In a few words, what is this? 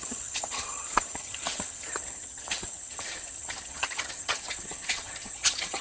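footsteps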